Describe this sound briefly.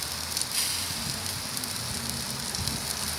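Bone-in ribeye steak sizzling on a grill grate over hot charcoal: a steady hiss with a few sharp pops and crackles.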